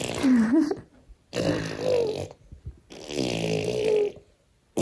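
A young child's wordless vocal sounds in four short stretches, the pitch sliding up and down.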